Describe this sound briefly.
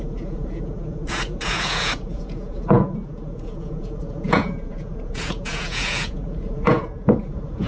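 Two short hisses of an aerosol lubricant spray, with sharp snaps of a Case XX Sod Buster slipjoint pocketknife's blade working on its backspring.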